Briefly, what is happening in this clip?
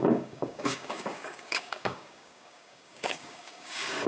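Handling noise of a glass perfume bottle: a soft rub of fingers on the glass.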